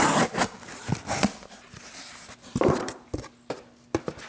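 A cardboard template being trimmed and handled: a burst of rustling and scraping at the start and another about three seconds in, with several sharp clicks and taps between and after.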